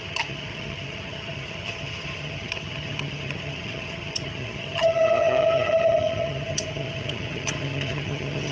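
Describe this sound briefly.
Plastic spoon clicking and scraping in a plastic cup of taho, a scattering of light clicks over a steady low hum.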